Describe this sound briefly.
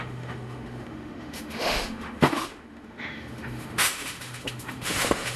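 Cookware being handled on a gas stovetop: a pan and utensils clink and knock.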